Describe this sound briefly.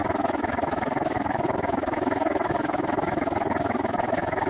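Steady rushing wind and rolling noise of a bicycle being ridden, heard on a camera microphone exposed to the airflow, with no distinct events.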